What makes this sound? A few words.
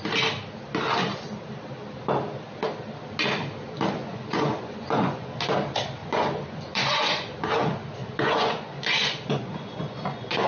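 ladle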